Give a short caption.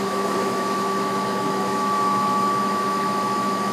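Plastic film granulating machine running steadily, its large electric motor and drive giving an unbroken whirring whine with a few steady held tones over the machinery noise.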